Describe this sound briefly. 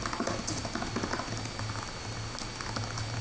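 Computer keyboard typing: a quick, irregular run of faint keystrokes.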